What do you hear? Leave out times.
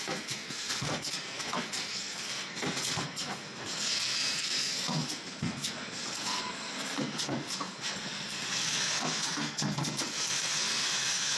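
Robotic stud welding on a car body line.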